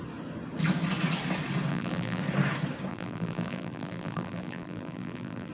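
A pink milk-and-cream ice cream mixture poured from a plastic tub into a zip-top plastic bag. The pouring starts about half a second in, is heaviest for the next two seconds, then thins out as the tub empties.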